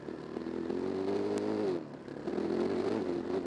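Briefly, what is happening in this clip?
Car engine accelerating under way, its revs climbing and dropping back several times as through gear changes, over steady road noise.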